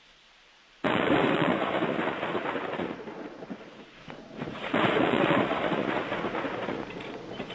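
Modified Radio Shack 12-469 radio used as a ghost box, giving out loud radio static. The static surges in suddenly about a second in and again about five seconds in, each surge fading off. A brief thin steady tone sounds near the end.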